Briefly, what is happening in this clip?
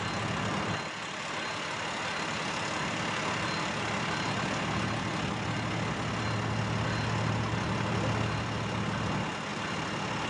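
Diesel freight locomotives approaching a grade crossing.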